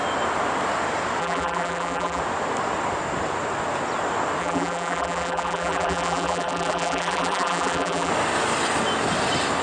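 KTM Komuter electric commuter train rolling along the track, a steady rumble with a faint hum, and a few brief clicks about eight and a half to nine and a half seconds in.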